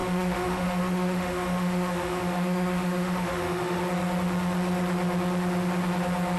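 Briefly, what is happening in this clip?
Quadcopter drone's motors and propellers humming in flight, picked up close from a camera mounted on the drone itself.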